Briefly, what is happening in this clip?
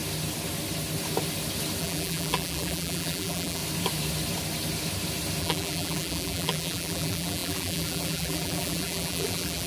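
Steady sizzling of food frying in a pan over a constant low hum, with scattered light taps of a knife on a wooden cutting board as string beans and squash are chopped.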